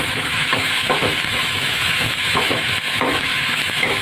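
Chopped onion, raw mango and spices sizzling in hot oil in a metal kadhai, with a slotted metal spoon scraping across the pan several times as the mix is stirred.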